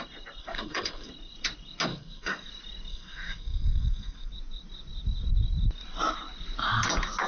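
Crickets trilling steadily, under scattered sharp clicks and a few dull knocks from handling a solar panel as it is fitted onto its timber rack.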